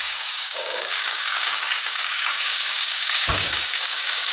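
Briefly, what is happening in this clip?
Tied venison roast searing in olive oil in a very hot frying pan: a steady sizzle, broken by a few short knocks.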